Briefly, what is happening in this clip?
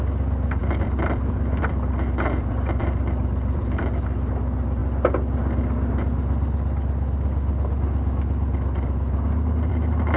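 Jeep engine running at crawling speed, its low drone shifting pitch a few times, with scattered knocks and rattles as it drives over a rocky trail.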